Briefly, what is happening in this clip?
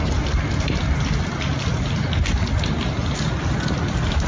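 Steady hurricane rain falling, with scattered sharp ticks of drops and drips close by.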